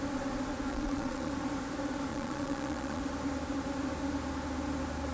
Springtime flowering in mountainside pine trees forest over the sea at midday. Bees and other insects blend in to make a wonderful background sound.